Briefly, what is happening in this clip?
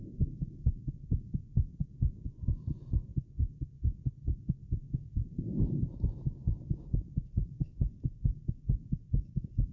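Rapid, regular human heartbeat heard through a Littmann stethoscope chest piece with a microphone attached: a quick lub-dub thumping at about 130 beats a minute, a racing heart. A few brief swells of louder rushing noise rise over the beats.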